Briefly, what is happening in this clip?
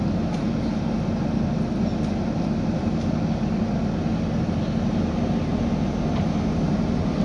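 JCB 3DX backhoe loader's diesel engine running steadily under work.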